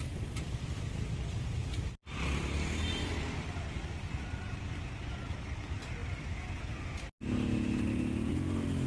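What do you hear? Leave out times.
Steady low street-traffic rumble.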